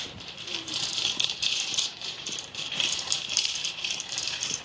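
Wire shopping cart rattling steadily as it is pushed along, a continuous dense metallic clatter.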